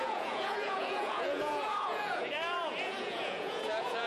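Spectators shouting and talking over one another in a large hall, with one loud, high shout about two and a half seconds in.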